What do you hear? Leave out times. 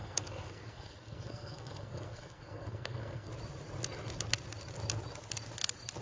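Wood fire crackling, with irregular sharp pops and snaps over a steady low rumble.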